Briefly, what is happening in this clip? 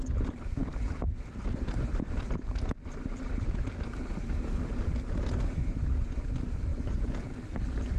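Wind buffeting the microphone of a fast downhill mountain bike ride, with frequent clicks and knocks of the bike rattling over rough trail.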